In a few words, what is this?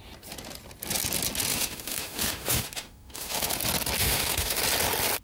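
paper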